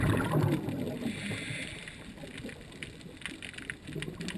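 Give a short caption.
Underwater sound of a scuba diver breathing.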